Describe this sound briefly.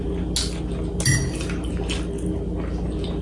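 A person chewing food close to the microphone, with soft mouth clicks and occasional fork clinks on a plate.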